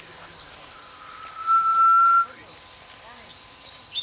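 A bird's single long, steady whistled note lasting about a second and a half, growing louder before it stops abruptly. Behind it is a faint, patchy high-pitched chirring.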